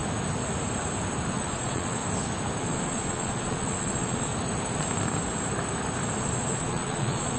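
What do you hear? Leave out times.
Rainforest insect chorus: a steady high-pitched shrill that holds throughout.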